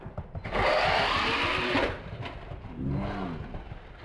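Wltoys 144010 RC buggy's brushless electric motor revving, with its tyres on the paving: a rush of noise lasting about a second that ends in a sharp knock, then the motor's whine rising and falling briefly about three seconds in.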